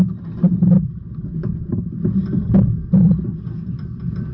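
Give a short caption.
Wind buffeting the microphone on the foredeck of a sailing trimaran: a loud, low, gusting rumble.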